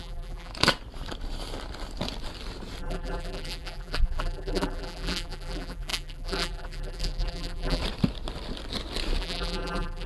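Black plastic mailer bag crinkling and rustling as it is handled and torn open by hand, with irregular crackles and a few sharper ones.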